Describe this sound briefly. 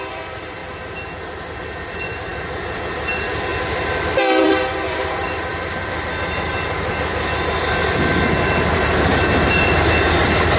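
Diesel locomotive air horn sounding for a grade crossing over the rumble of two BNSF diesel locomotives, a GP39 and an AC4400CW, rolling past.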